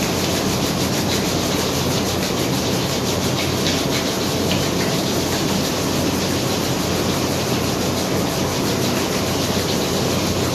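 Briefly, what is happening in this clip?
Palms rubbed together in a steady, continuous dry rub, warming up the hands.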